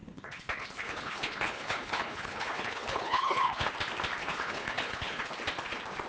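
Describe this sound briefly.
Audience applauding after a spoken-word poem.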